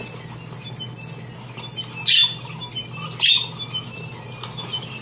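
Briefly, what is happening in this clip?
Parakeets (budgerigars) chirping and chattering in short spells.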